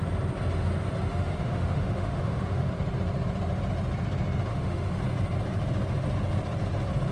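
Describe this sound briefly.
Rice combine harvester's diesel engine and threshing works running steadily as it harvests flattened, storm-lodged rice.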